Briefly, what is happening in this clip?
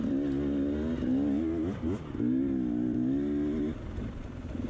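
Enduro motorcycle engine heard up close, revving up and down over and over as the bike picks its way up rough, rocky ground.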